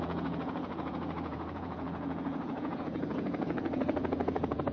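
A nearby aircraft running: a fast, even pulsing beat over a low steady hum, growing louder about four seconds in.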